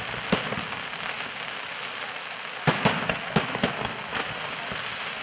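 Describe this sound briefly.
Aerial fireworks display: shells bursting in rapid, irregular bangs over a continuous crackle.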